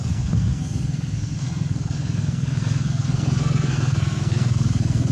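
An engine running steadily, a low pulsing hum that grows somewhat louder about three seconds in.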